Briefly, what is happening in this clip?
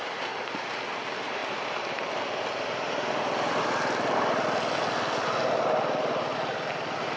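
Steady rain falling, its hiss swelling and easing in waves.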